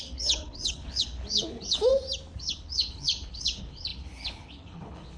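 Baby chick held in the hand, peeping: a rapid series of short, high, falling peeps, about three a second, that grow fainter and die away near the end.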